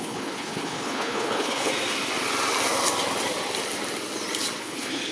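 Steady background noise of a motor vehicle passing by, swelling in the middle and fading toward the end.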